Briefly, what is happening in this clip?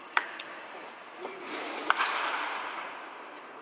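Wooden bat striking a baseball off a batting tee.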